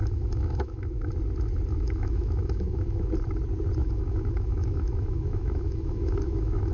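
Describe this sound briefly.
Steady wind rumble buffeting the microphone of a camera riding along on a moving bicycle.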